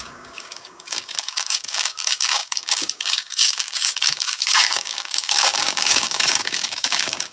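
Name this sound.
card pack wrapper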